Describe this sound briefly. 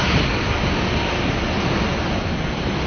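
Steady rushing noise of a waterfall pouring down a rocky cliff face, with an uneven low rumble underneath.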